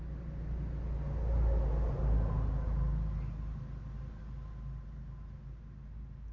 rain and traffic under bridge, Skoki Poland
waiting under a bridge for rain to pass
31 March 2011